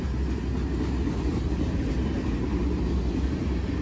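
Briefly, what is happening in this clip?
Freight train cars rolling past close by, mostly tank cars.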